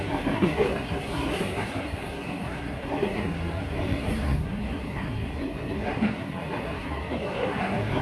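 Freight train wagons rolling past close by: a steady rumble, with the wheels clacking repeatedly over the rail joints.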